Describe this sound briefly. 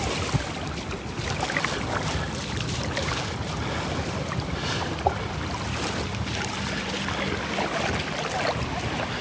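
Beach ambience.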